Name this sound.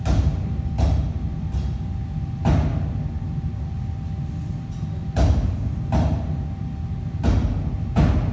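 cookware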